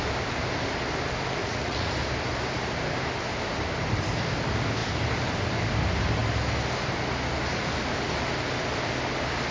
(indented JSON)
{
  "title": "El Barri Gòtic, Barcelona, Spain - stairwell thunder",
  "date": "2003-09-16 20:27:00",
  "description": "rain and thunder echoing in stairwell.",
  "latitude": "41.38",
  "longitude": "2.18",
  "altitude": "30",
  "timezone": "Europe/Madrid"
}